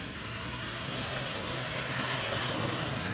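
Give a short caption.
A motor vehicle passing by.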